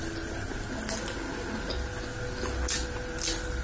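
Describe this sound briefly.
Close-up eating sounds: wet chewing and lip smacks from a person eating rice and curry by hand.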